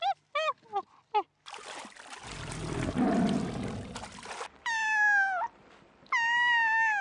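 A white-faced capuchin monkey gives about five short, high chirps. Water splashes and churns as a white tiger plunges through a pool. Two long kitten meows follow, each dropping in pitch at the end.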